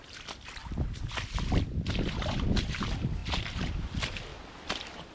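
A hiker's footsteps wading through shallow swamp water and mud, a steady run of splashing, sloshing steps, with a low rumble of wind on the microphone.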